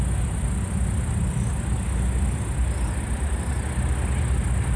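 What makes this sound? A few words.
vehicle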